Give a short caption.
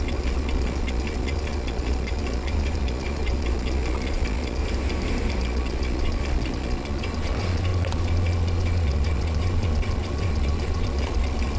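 Homemade model Stirling engine running steadily on a cup of hot water, giving a fast, even mechanical ticking with each stroke over a low hum.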